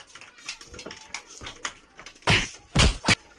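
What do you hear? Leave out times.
Children's feet scuffing and tapping on a concrete floor as they kick a small rubber ball around.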